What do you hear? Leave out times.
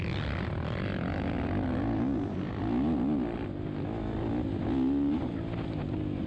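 Sport quad's engine heard from the rider's helmet, revving up and down again and again as it is ridden hard over rough dirt track, with wind and other quads' engines mixed in.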